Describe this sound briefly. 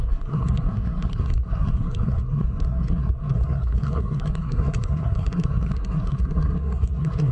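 Steady low rumble of wind and tyre noise picked up by a bike-mounted camera on a road bike riding at about 45 km/h on a rain-soaked road, with frequent small ticks of water drops striking the camera.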